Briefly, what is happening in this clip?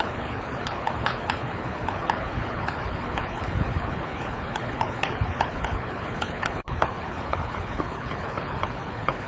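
Female pileated woodpecker excavating a tree trunk: irregular sharp knocks of its bill chiselling into the wood, sometimes several in quick succession, over a steady background hiss.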